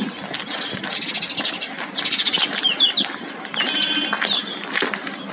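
Small songbirds chirping and singing, with short high calls throughout, a fast trill about two seconds in and another run of quick repeated notes near four seconds.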